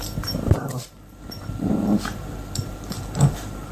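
Two dogs growling at each other in rough play. A single sharp knock about three quarters of a second in is the loudest sound, followed by a moment of dead silence.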